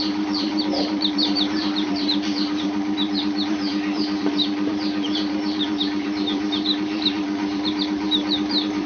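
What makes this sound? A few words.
chick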